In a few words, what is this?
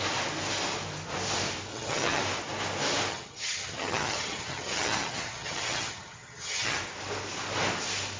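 plastic bag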